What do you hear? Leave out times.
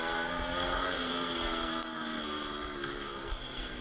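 On-board sound of a pit bike engine racing over a dirt track, revving hard.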